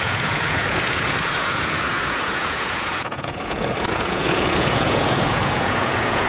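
Prewar American Flyer O gauge electric tinplate trains running on metal T-rail track, a steady rolling rumble. It gets louder about two-thirds of the way through as a train passes close by.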